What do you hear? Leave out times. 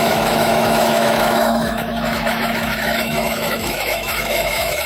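Electric mixer grinder running with its stainless-steel jar full of raw peanuts, dried fish and spices being ground into chutney.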